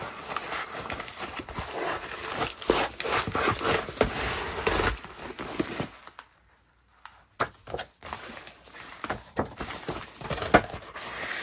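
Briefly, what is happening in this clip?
Close-up packing sounds: a paper card and a cardboard shipping box are handled on a table.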